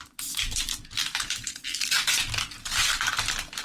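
Crinkling and rustling of a foil Pokémon booster-pack wrapper and the cards inside being handled, a quick run of crackles starting about half a second in.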